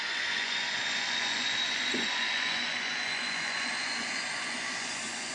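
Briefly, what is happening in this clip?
Recorded Class 56 diesel engine sound starting up, played through the small speaker of an HM7000 sound decoder in a model locomotive.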